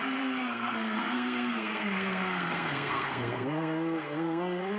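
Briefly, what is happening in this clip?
Rally car engines at high revs, with tyre squeal.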